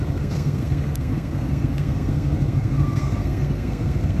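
Motor scooter engine idling close by with a steady, rough low rumble.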